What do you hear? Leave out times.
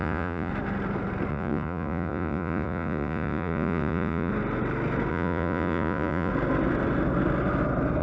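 Small gasoline engine of a homemade motor-dog tracked snow tug running steadily under load as it pulls a sled over snow.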